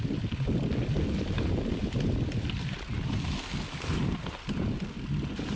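Wind noise on the microphone of a camera mounted on a mountain bike's handlebar while riding a rough grassy forest track, with small knocks from the bike over the ground. Near the end a spruce branch brushes past with a brief swish.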